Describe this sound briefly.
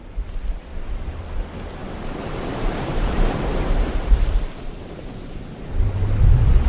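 Wind rushing over a microphone: a steady hiss that fades in, swells and eases.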